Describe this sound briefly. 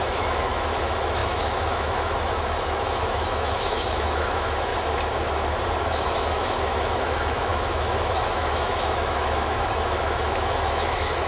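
Woodland songbirds chirping and singing over a steady low rumble of background noise.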